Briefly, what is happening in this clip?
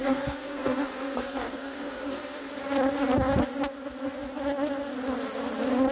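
Honeybees buzzing around an opened hive in a dense, steady hum, with frequent short sharp knocks and taps over it.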